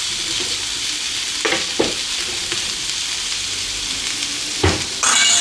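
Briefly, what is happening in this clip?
Sliced onions and red and yellow bell peppers sizzling steadily as they sauté in a frying pan.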